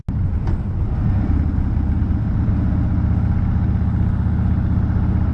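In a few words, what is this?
motorcycle engine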